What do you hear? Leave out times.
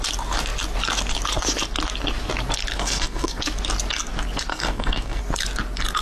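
Crunching and chewing as the hard shell of a large blue dome-shaped frozen dessert is bitten into, with many sharp irregular cracks one after another.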